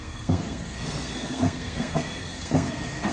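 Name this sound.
marching footsteps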